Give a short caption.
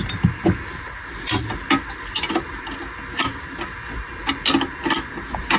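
An 11/16 wrench working a freeze plug in the top of the port exhaust manifold of a PCM marine engine: irregular sharp metallic clicks, some coming in quick runs.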